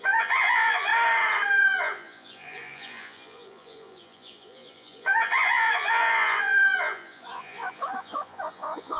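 A Westfälischer Totleger rooster crowing twice, each crow about two seconds long and about five seconds apart; the crows are the loudest sounds. Near the end comes a run of short, quickly repeated clucks.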